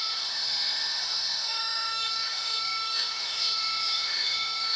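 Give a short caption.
A die grinder with a V-groove router bit runs with a high, steady whine as it cuts grooves into a square wooden rosette blank spinning in a metal lathe.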